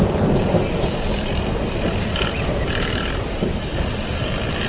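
Distant dirt bike engines revving on and off across the course, over a steady low rumble.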